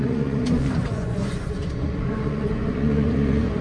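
Diesel engine of a JCB TM telescopic loader running steadily as it drives slowly, heard as a low, even hum from inside its cab.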